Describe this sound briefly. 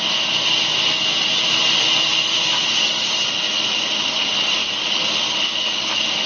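Large band saw running, its blade cutting through a block of wood. The noise is steady throughout, with a high steady whine.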